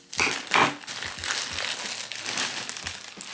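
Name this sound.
plastic bag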